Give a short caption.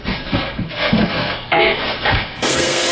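Wood shavings rustling and scratching in a plastic tray as a kitten scrambles and rolls through them, a run of short scuffling strokes.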